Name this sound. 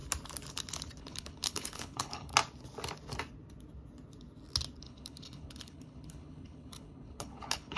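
pen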